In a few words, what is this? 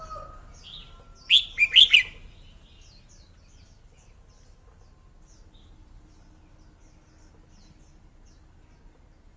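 bulbul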